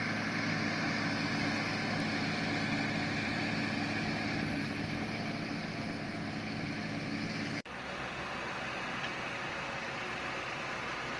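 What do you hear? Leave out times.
John Deere self-propelled forage harvester chopping maize, its engine running steadily under load.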